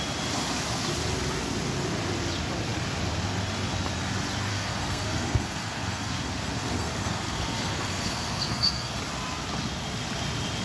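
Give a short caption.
Road traffic wading through floodwater: car and motorbike engines running at low speed over a steady wash of water and road noise.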